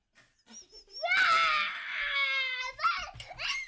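A child's scream in play, a mock dragon roar, held for nearly two seconds from about a second in, then two shorter shrieks near the end.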